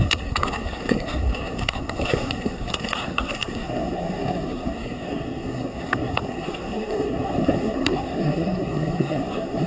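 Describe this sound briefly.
Mountain bike riding downhill over rocky singletrack and wooden boardwalk: continuous tyre and trail rumble with frequent sharp clacks and rattles from the bike over bumps.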